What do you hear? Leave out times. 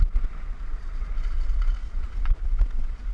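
Wind buffeting a helmet-mounted camera's microphone on a fast downhill mountain-bike descent, over the steady noise of tyres rolling on dirt. Sharp clacks and rattles come here and there as the bike goes over bumps.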